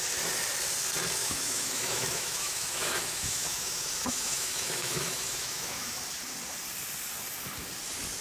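Food sizzling on a gas grill: a beef patty on the hot grate and red onions cooking down in red wine in a cast-iron pan. A steady hiss with a few faint clicks.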